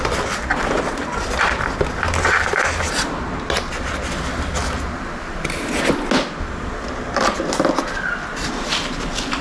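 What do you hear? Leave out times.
Hands handling the plastic and foam parts of an FMS F-18F RC model jet: irregular small clicks, taps and light rustling.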